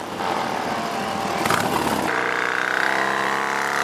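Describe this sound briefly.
Racing motorcycle engines revving hard and passing at speed, their pitch climbing and dropping with gear changes and sweeping in and out as bikes go by. The sound changes abruptly several times.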